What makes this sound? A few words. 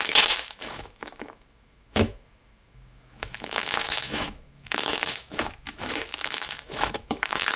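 slime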